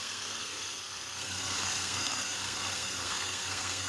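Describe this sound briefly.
Electric mini chopper grinding mutton mince with roasted gram flour into a thick paste. After a few light clicks.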